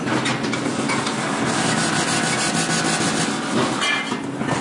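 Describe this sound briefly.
Metal-fabrication workshop noise.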